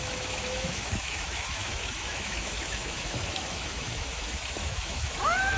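Water running steadily into a pond, heard over a low rumble of wind on the microphone.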